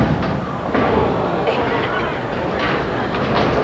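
Bowling-centre ambience: the pin crash dies away at the start, then a steady rumble of lanes and pinsetter machinery with crowd murmur.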